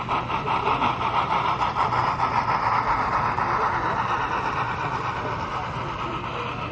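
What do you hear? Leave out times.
HO scale model freight train running past close by.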